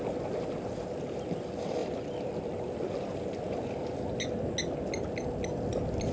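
Steady low rumbling noise throughout, with a run of short, sharp high chirps starting a little past halfway.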